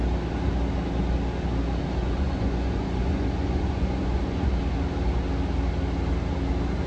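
Steady hum and hiss of aquarium equipment such as a pump or filter running, with a single short click near the end.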